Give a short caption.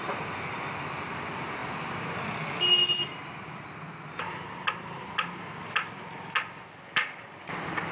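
TIG welding work on a steel railing.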